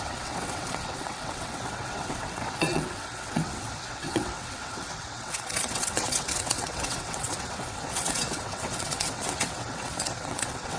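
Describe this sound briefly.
Instant ramen noodles boiling in a pot.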